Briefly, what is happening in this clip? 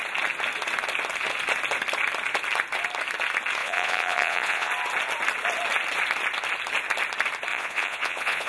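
Large theatre audience applauding, breaking out all at once and holding steady.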